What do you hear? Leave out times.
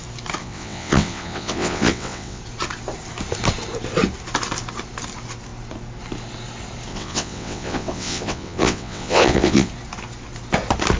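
Shrink-wrapped trading-card hobby boxes and their cardboard case being handled and unpacked: irregular scrapes, rustles of plastic wrap and light knocks, with a few louder bumps scattered through.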